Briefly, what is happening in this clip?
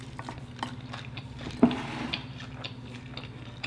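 Eating crispy fried chicken wings: scattered small crunches and clicks of biting and chewing.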